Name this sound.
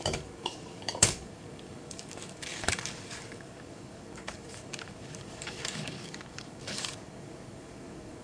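parchment paper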